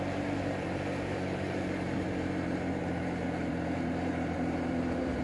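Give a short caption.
Motorcycle engine running at a steady cruising speed while being ridden, a steady hum over road and wind noise.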